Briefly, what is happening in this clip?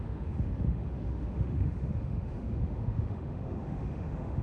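Steady low rumble of a moving vehicle heard from inside, most likely a Las Vegas Monorail train car in motion.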